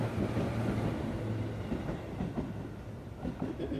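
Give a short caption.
Electric commuter train passing close by: wheels clicking over the rail joints over a steady low running hum.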